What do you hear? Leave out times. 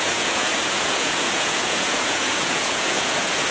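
Nikai Falls, a 20 m two-tier waterfall, falling with a steady, unbroken rush of water.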